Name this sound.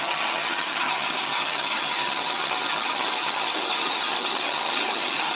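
firework fountain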